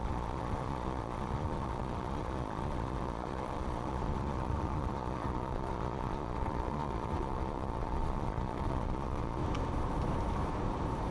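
2014 Toyota 4Runner SR5 driving slowly along a gravel dirt trail: a steady low rumble of engine, drivetrain and tyres on gravel, picked up by a camera mounted outside on the hood. It grows a little louder in the middle.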